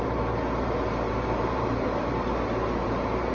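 Steady background hum with an even hiss, unchanging and with no distinct events.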